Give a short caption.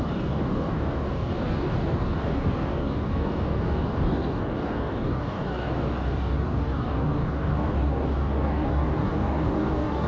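Steady rush of riding a motor scooter in heavy motorbike traffic: wind on the microphone over the scooter's engine and tyres and the hum of the bikes around it, with no letup.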